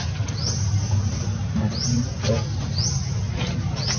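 A bird calling over and over: a short high whistle that rises and then holds, about once a second. A sharp click comes right at the start, and a few fainter clicks follow.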